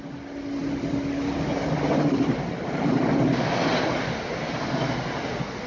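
Amtrak Keystone passenger train's stainless-steel coaches rushing past at speed close by: a loud roar of wheels on rail and air, with a low steady hum that fades out about two and a half seconds in. Wind buffets the microphone.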